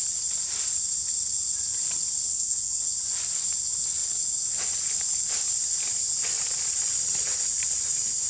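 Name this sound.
insects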